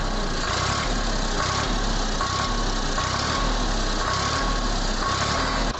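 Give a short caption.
Sonalika DI-50 RX tractor's diesel engine idling steadily.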